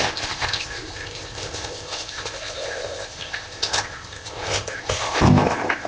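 Two-stroke fuel mix pouring from a leaf blower's tank through a funnel into a plastic gas can, a steady trickling stream. A louder knock near the end as the blower is set down.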